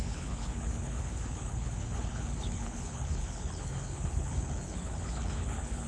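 Steady low outdoor rumble with a faint hum, and a couple of faint, short, high chirps about a third of the way in.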